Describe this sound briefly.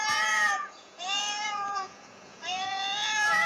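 A cat meowing.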